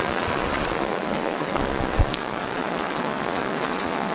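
Shallow creek water running over rocks, a steady rush, with a brief low thump about two seconds in.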